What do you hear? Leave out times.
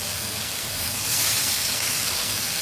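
Seasoned chicken pieces sizzling steadily in hot oil in a stainless steel sauté pan.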